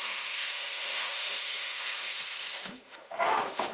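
Water running steadily for about three seconds with a hissing rush, then cut off, followed by two short, louder rushes of water.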